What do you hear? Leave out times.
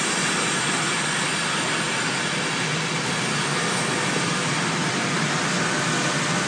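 Electric InterCity 225 train running past, its Mark 4 driving van trailer leading and Mark 4 coaches rolling by: a steady wheel-on-rail noise with a low hum.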